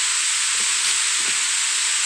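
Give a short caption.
Damp forest ambience: a steady, even hiss.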